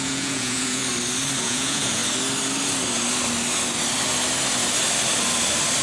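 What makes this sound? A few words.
tractor engine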